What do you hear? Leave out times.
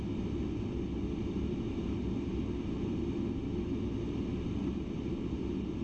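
Steady in-flight cockpit noise of an A-10 Thunderbolt II jet, engines and rushing air, loud and deep.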